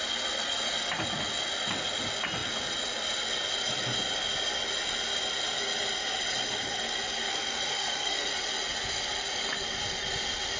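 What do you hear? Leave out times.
Steam tank locomotives standing in steam: a steady hiss with a few sharp clicks and clanks.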